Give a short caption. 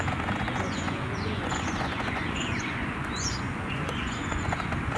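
Outdoor bird ambience: many short, high chirps and quick falling calls from several small birds over a steady background hiss.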